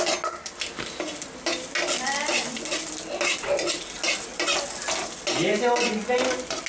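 Flat metal spatula scraping and clicking against a metal kadai while panch phoron and bay leaves sizzle in hot oil.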